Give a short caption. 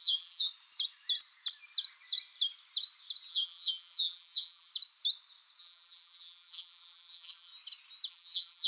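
Common chiffchaff singing.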